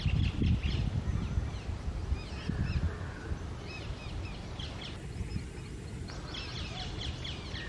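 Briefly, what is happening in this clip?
Rose-ringed (Indian ringneck) parakeets calling at a tree nest hole: repeated rapid trains of short, harsh, high chattering calls.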